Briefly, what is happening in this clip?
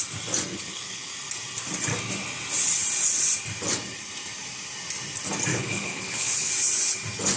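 YH-880 semi-automatic plug crimping machine cycling.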